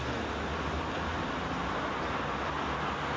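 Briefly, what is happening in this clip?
Steady background traffic noise: a constant wash of road noise with no distinct events standing out.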